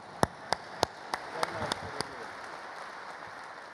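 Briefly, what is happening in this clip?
Audience applauding.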